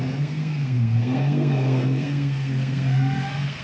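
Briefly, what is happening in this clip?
Heavy truck engine running with a steady, slightly wavering drone as it drives through deep floodwater.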